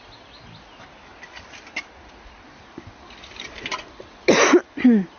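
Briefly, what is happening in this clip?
Light scraping and tapping of a long-handled tool working loose soil, with faint birdsong.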